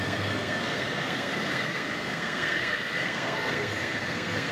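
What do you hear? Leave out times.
Steady rail-vehicle running noise with a high, squeal-like tone over it, sounding with the O-scale model tram as it moves along the layout.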